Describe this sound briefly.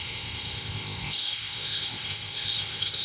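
Angle grinder with a thin cut-off disc running at a steady whine while cutting through rusted sheet steel of a truck cab panel, the disc grating on the metal, its pitch sagging slightly under load.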